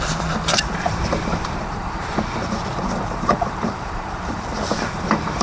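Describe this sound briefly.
Screwdriver working the diverter valve's fixing screws inside a Vaillant EcoTec Pro 24 combi boiler: scattered small clicks and taps of the tool and gloved hands against the boiler's metal and plastic parts.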